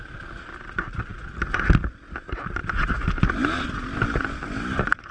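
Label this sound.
dirt bike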